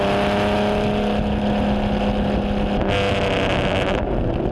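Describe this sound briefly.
The 1951 HW Alta-Jaguar's Jaguar straight-six running at race pace, heard from its open cockpit.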